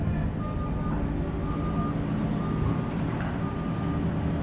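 Boatyard travel lift's engine running steadily, with its warning beeper sounding in short beeps about once a second.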